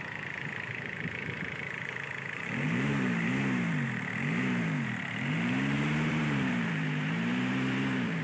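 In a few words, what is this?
car engine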